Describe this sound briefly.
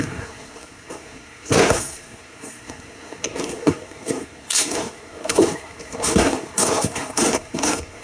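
Irregular crunching and snapping as people move on loose river gravel and handle firewood at a small campfire, with a few louder snaps scattered through.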